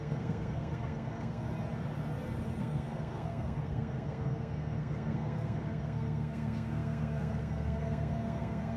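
The Grand Éléphant, a giant walking machine, running its diesel engine with a steady low drone as it moves along.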